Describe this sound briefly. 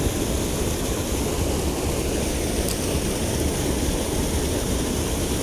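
Small waterfall spilling over a low dam into a creek pool: a steady, even rush of water.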